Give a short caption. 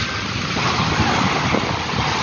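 Small waves washing against a rock seawall, a steady wash of water noise with wind on the microphone.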